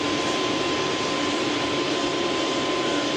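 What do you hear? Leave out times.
Airbus A320 jet engines running during the landing, a loud, steady rush with a steady whine through it.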